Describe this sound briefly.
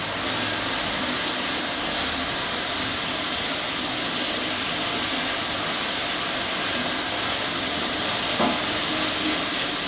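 Sliced onions cooking in oil in a large aluminium pot, giving a steady sizzling hiss.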